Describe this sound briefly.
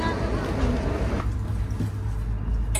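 Background voices of people talking in the open air.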